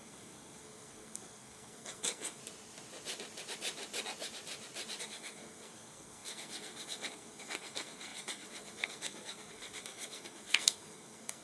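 A multitool's metal blade scraping and filing a small black plastic air-vent part in quick, uneven strokes, with short pauses between runs. Near the end comes a sharper, louder click.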